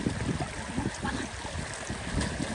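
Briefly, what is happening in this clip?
Shallow floodwater running steadily over the ground, with splashes as people wade and scoop through it with baskets, and frequent low irregular thumps.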